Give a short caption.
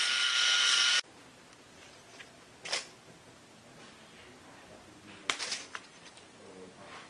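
K'nex toy motor running the model miter saw's blade and gearing.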